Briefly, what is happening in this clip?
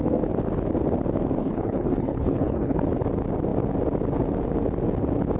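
A vehicle engine pulling under load beneath a steady rush of wind and road noise. Its note rises slowly in pitch several times as it accelerates, fading into the rush in between.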